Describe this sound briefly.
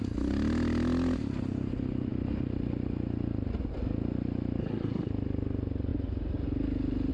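Yamaha Raptor 700R sport quad's single-cylinder four-stroke engine running steadily while trail riding.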